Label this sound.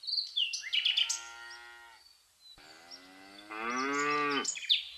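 cow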